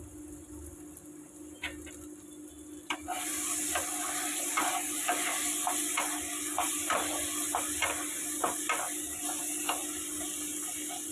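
Tomato-and-prawn masala sizzling in oil in a non-stick kadai, with a spatula stirring it and knocking against the pan about a dozen times. The sizzle and stirring start about two and a half seconds in.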